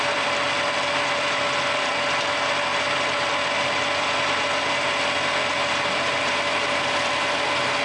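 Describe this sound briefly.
1982 Colchester 1800 manual lathe running steadily, with a steady whine, while a parting tool cuts off a small tellurium-copper part.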